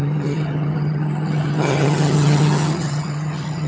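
A steady low hum, with a motor vehicle going by that swells to the loudest point about two seconds in and fades after about a second.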